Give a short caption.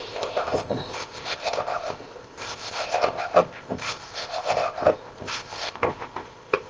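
Chef's knife chopping half an onion on a wooden cutting board.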